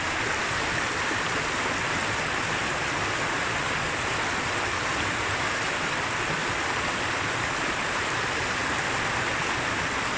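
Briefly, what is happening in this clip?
The shallow upper Noguera Pallaresa river running over a rocky, stony bed: a steady, even rush and babble of water, mostly hiss-like and fairly high in pitch, with no change in level.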